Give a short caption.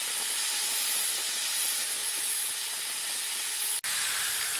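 Handheld electric rotary tool with a carving burr running at a steady whine while it grinds into wood, with a continuous hiss.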